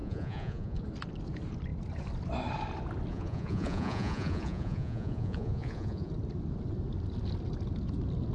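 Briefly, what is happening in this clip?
Steady wind and water noise buffeting the microphone, with three short, strained vocal sounds from the angler as he hauls on a heavily loaded fishing rod.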